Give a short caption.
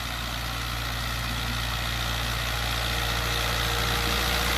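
Fiat 640 tractor's four-cylinder diesel engine running steadily as it works a front blade pushing sand.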